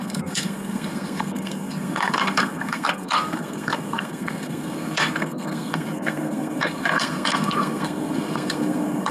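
Scattered light metallic clicks and clinks of pliers gripping and turning the lower nut on a kitchen tap, in small clusters with short pauses between.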